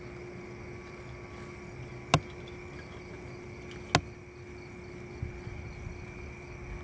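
Night crickets and other insects chirping and buzzing steadily, with two sharp clicks about two and four seconds in.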